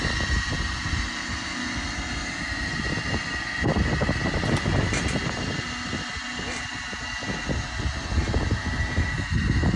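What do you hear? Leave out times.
A motor runs steadily under the whole stretch, with a constant high whine and a lower hum, and irregular low thumps and rumbles over it.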